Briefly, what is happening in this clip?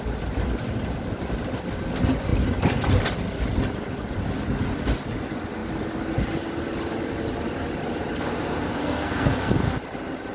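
Ambulance driving, heard from inside its rear patient compartment: a steady low road rumble with scattered knocks and rattles from the box body and fittings.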